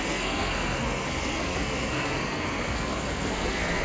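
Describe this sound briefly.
Steady rushing outdoor noise: wind on the microphone mixed with the hum of street traffic.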